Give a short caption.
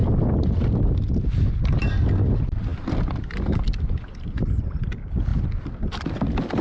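Wind buffeting a head-mounted action camera's microphone with a steady low rumble, over scattered knocks, clicks and rustles of gear being handled in a kayak's deck bag.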